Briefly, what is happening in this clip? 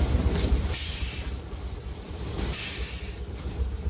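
Narrow-gauge steam locomotive running along the track, heard from inside its cab as a steady low rumble.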